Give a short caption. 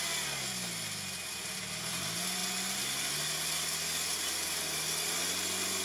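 Modified UAZ off-roader's engine revving up and down again and again as it works through a deep mud pit.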